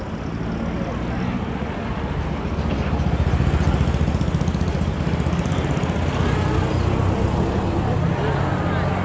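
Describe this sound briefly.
Engines of WWII-era military vehicles driving slowly past at close range: a jeep.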